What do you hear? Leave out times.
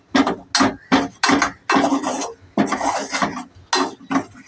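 A spoon scraping and stirring crumbly flour mix against the sides and bottom of an aluminium pan as it is dry-roasted, in quick irregular rasping strokes with a couple of short pauses.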